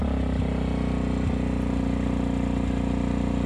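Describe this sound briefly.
Yamaha XT125R's single-cylinder four-stroke engine running steadily through a loud aftermarket stainless silencer, warming up from a cold start on a little manual choke.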